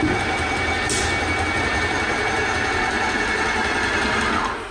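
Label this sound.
paint sprayer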